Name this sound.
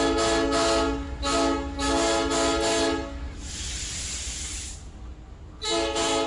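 train horn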